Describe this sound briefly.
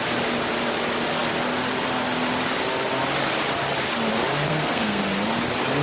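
Yamaha VX WaveRunner's engine running at speed, not in its low-power learner mode, over the rush of spray off the hull.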